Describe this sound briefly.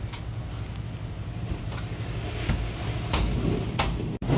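Steady low rumble with scattered sharp clicks and knocks from a butcher's knife and meat being handled on the cutting surface.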